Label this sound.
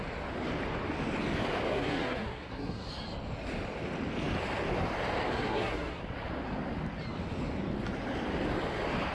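lake waves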